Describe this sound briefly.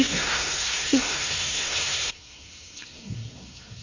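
Slices of beef sizzling on a hot grill pan.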